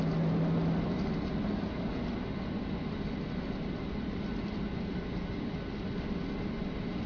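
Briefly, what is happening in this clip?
Jet airliner cabin noise heard from a seat over the wing: a steady rumble of the engines and the rolling aircraft.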